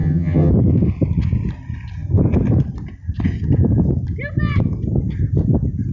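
Penny board's small wheels rolling over a concrete sidewalk, a low rumble that comes in uneven bursts about once a second as the rider pushes and coasts. A short vocal sound about four and a half seconds in.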